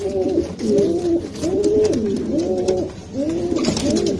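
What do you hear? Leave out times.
American fantail pigeons cooing: a continuous run of repeated coos, each rising and falling in pitch.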